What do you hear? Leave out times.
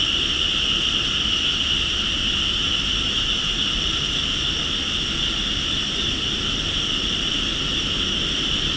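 Steady, unbroken chorus of frogs from nearby rice paddies at night, over a low background rumble.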